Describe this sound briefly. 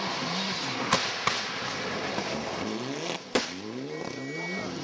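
Subaru Impreza rally car's flat-four engine revving hard on a gravel stage, its pitch climbing and dropping again and again through gear changes as it approaches and goes by, with sharp cracks now and then.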